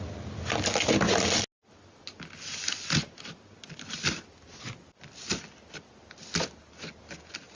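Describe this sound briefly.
Hands pressing and squishing slime: dense sticky crackling and popping of trapped air.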